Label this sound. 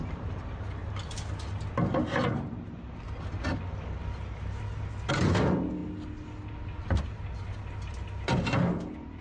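roof tiles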